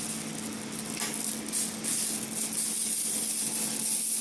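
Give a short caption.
Thin plastic ice-pop bag crinkling and a utensil scraping and clicking against a glass Nutella jar as the spread is spooned into the bag. A steady low hum runs underneath.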